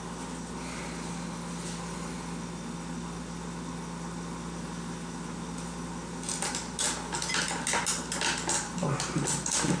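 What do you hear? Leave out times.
Steady low room hum with no speech.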